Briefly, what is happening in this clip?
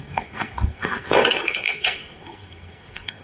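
Screwdriver clicking and scraping on screw heads in a turntable's top plate.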